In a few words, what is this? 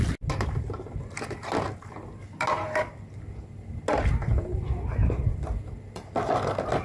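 dishwashing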